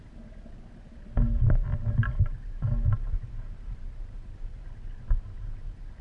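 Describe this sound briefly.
Underwater camera being moved and bumped on the bottom of a koi pond.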